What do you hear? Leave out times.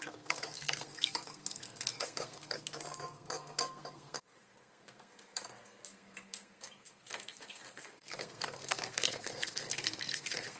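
Hands washing green bananas and a root tuber in water in a metal pot: water sloshing and splashing, with the produce rubbing and knocking against the pot in irregular clicks.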